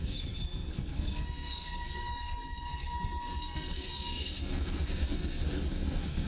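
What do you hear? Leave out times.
Coal train of open-top cars rolling past: a steady low rumble of the cars on the rails, with thin high squeals from the steel wheels coming and going.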